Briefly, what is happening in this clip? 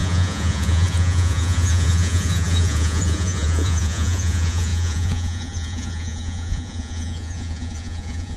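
John Deere 6820 tractor's diesel engine running steadily under load as it pulls a seeder through stubble.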